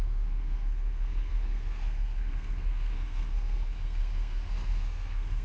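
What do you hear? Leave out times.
A large container ship and its harbour tug moving slowly past close by: a loud, steady low rumble with water washing, heavily overlaid by wind buffeting the microphone.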